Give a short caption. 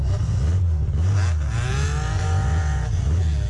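Triumph Spitfire's four-cylinder engine revving hard through an autocross run, with the throttle coming off and back on again and again.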